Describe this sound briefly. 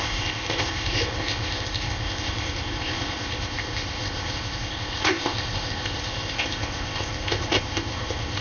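Eggplant pieces frying in hot oil in a kadhai, a steady sizzle, as the pieces are lifted out with a perforated metal skimmer.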